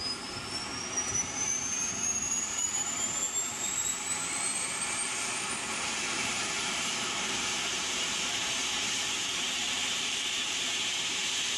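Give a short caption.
Turbine engines of a Eurocopter EC135 air-ambulance helicopter spooling up at start-up.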